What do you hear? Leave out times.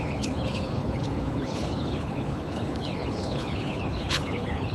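Outdoor ambience.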